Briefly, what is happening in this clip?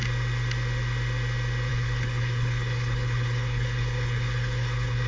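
Seagate Barracuda ES ST3250820NS 7200 rpm hard drive, just up to speed after spinning up, running with a strong steady hum and a thin high whine.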